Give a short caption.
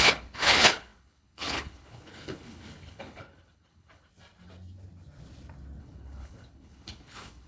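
Trowel scraping tile adhesive across the back of a wall tile in a run of quick strokes, with scattered knocks and taps of tile and tools, one sharp knock early on.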